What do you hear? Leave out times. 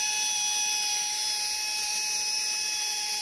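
Air tool spinning a wire cup brush, scrubbing thick oily sludge off an engine valve cover: a steady high-pitched whine that holds one pitch throughout.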